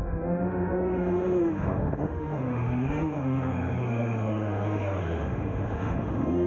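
Husqvarna TC 125's single-cylinder two-stroke engine revving hard under the rider. Its pitch is held high, drops about one and a half seconds in, runs lower and steadier through the middle, then rises and falls quickly several times near the end.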